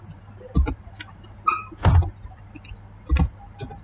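Computer keyboard keystrokes and mouse clicks, single taps spaced irregularly, with the strongest click a little past halfway.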